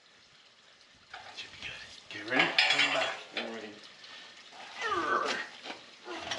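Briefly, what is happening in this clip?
Metal clinking and rattling from the chains and steel frame of a loaded engine crane as it moves a hanging cast-iron V8 and transmission, with a scraping rumble between the clanks.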